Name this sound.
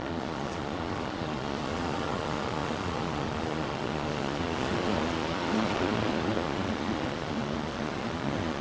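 traffic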